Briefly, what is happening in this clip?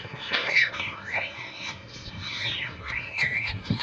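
A flock of Indian ringneck parrots calling together, many short screeching and chattering calls overlapping without a break.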